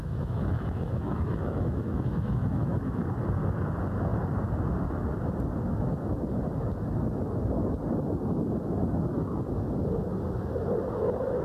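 F-15 Eagle's twin Pratt & Whitney F100 engines at full afterburner during a takeoff and steep climb-out: a loud, steady, deep rumble. A mid-pitched note comes up over the rumble near the end.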